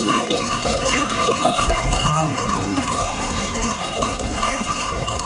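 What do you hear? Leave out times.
Large bells worn on the belts of fur-costumed carnival figures clanking and jangling continuously as they run.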